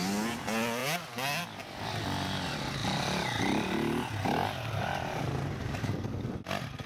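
Dirt-bike engines revving, the pitch swinging sharply up and down with the throttle, then running at steady high revs, with a brief drop about six and a half seconds in.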